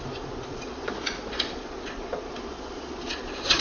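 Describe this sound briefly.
Scattered light clicks and taps from hands working on a variac's wiring and metal side cover.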